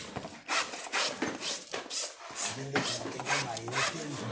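Farrier's hoof rasp filing a horse's hoof, a series of rough scraping strokes as the hoof is levelled for shoeing.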